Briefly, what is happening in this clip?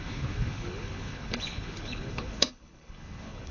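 Lug nuts on a steel wheel being broken loose with a 21 mm socket on a long wrench.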